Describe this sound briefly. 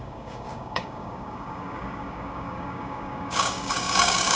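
Lathe tool cutting a thin alder plate spinning on a wood lathe, with a loud, steady squeal and chatter from the thin piece vibrating under the tool.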